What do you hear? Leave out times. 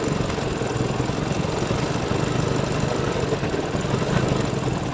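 Embroidery machine stitching out a design.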